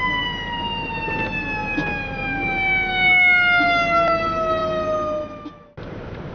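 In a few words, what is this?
siren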